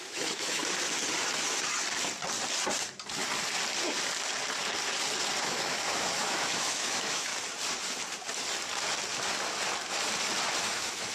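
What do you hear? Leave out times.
Crumpled brown packing paper rustling and crinkling continuously as a pig roots and burrows through it.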